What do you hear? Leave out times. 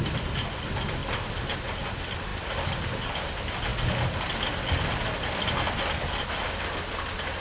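Steady rain falling in a thunderstorm.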